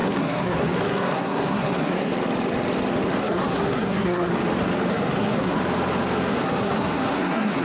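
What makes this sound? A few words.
lawnmower engine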